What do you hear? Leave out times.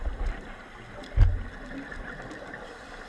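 Muffled, steady underwater water noise as picked up by a camera in a waterproof housing.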